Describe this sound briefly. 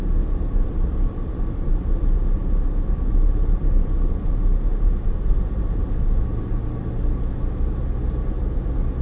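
Car driving at road speed, heard from inside the cabin: a steady low rumble of tyre and engine noise.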